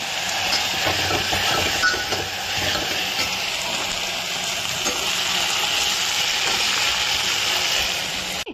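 Food sizzling as it fries in a hot pan, stirred with a spatula that clicks against the pan now and then. The sizzle cuts off suddenly near the end.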